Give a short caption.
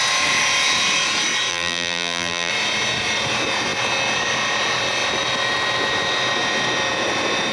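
Homemade electric outboard motor built from an angle grinder, running steadily under load and pushing the boat along, with a steady high whine.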